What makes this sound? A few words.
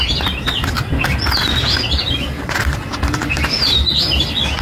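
bird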